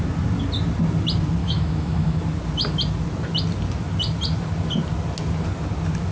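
Baby bird peeping: about ten short, high, rising peeps, some in quick pairs. A single sharp click comes about five seconds in.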